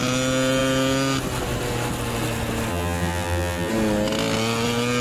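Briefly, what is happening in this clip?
Small motorcycle engine running under way, heard from the rider's seat.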